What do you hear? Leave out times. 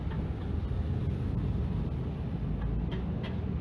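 Steady low rumble of passing road traffic.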